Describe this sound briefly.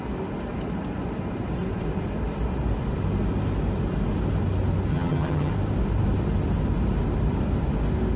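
Steady rumble of a car's engine and tyres heard from inside the cabin while driving on snow-covered roads.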